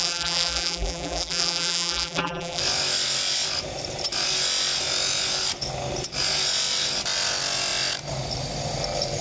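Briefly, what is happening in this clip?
An electric motor spins an abrasive grinding wheel while the steel rim of a tapered roller bearing is pressed against it to grind off rust.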